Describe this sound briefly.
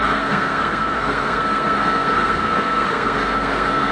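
Motorcycle cruising at steady highway speed: an even engine drone with road and wind noise and a steady high whine, unchanging throughout.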